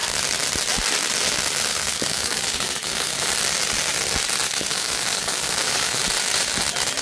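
Several ground fountain fireworks spraying sparks at once: a steady hiss with scattered crackles and small pops.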